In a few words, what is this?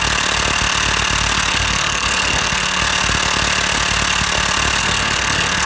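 impact wrench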